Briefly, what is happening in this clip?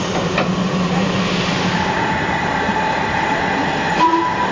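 LMS Ivatt 2MT tank steam locomotive starting a freight train, with steam hissing from its open cylinder drain cocks.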